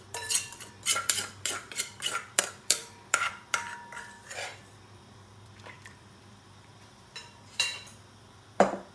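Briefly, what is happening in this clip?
A spoon clinking and scraping against a cooking pot in quick runs, with the pot ringing faintly: three spells.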